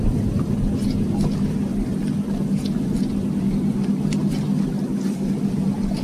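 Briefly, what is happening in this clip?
Electric trolling motor running with a steady hum over a low rumble of wind and water, with scattered faint ticks.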